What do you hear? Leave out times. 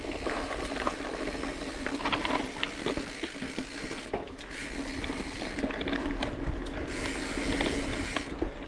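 Specialized Epic cross-country mountain bike being ridden on a trail: steady tyre rolling noise and wind buffeting, with continual rattles and clicks from the bike over rough ground.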